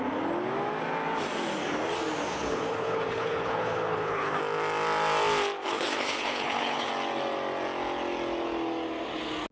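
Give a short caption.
Drift car's engine revving hard, its pitch rising and falling again and again, with a hiss of tyre noise over it as the car slides.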